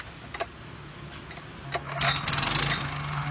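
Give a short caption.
Mitsubishi G500 5 hp petrol engine test-running steadily.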